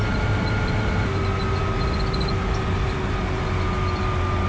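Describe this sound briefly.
1981 Land Rover Series 3 Lightweight heard from inside its cab while driving: a steady engine and drivetrain drone with held whining tones.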